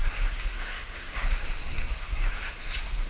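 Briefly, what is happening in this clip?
Shallow seawater washing and splashing at the water's edge, rising and falling in several swells, over a steady low rumble of wind on the microphone.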